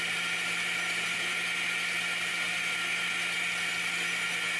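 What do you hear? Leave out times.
Countertop blender with a glass jar running at steady speed, puréeing a liquid mole sauce mixture.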